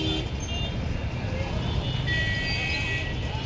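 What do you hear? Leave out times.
Gridlocked street traffic of auto-rickshaws and cars, engines running in a low steady rumble, with vehicle horns honking several times and a crowd of voices talking.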